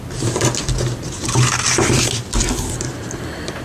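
Double-sided score tape being run along a cardstock strip, with the cardstock handled: papery rustling and crackling with a few sharp clicks.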